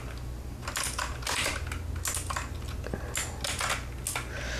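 Computer keyboard being typed on in short, irregular bursts of key clicks, faint, over a low steady hum.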